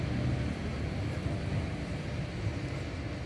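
A butcher's cleaver cutting through pork ribs on a wooden stump block, with a small knock about two and a half seconds in, over a steady low rumble of background noise.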